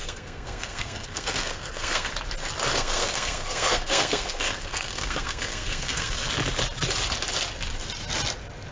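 Packaging crinkling and rustling in a run of irregular crackles as a diamond painting kit is unwrapped and handled.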